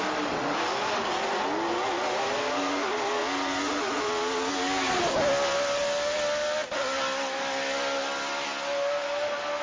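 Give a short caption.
BMW E36 hillclimb car's Judd racing V8 accelerating hard. The engine note climbs and drops back again and again as it shifts up through the gears.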